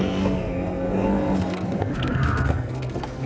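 Competition car's engine heard from inside the cabin, held at steady high revs and then dropping to a lower, steady pitch about one and a half seconds in, with tyre squeal as the car turns through the course.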